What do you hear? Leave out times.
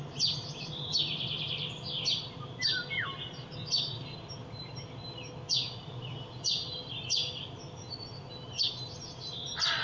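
Songbirds chirping and singing.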